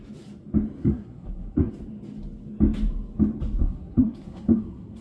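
Fireworks going off, heard muffled through window glass: about ten dull low booms at uneven spacing, some close together. A steady low hum runs underneath.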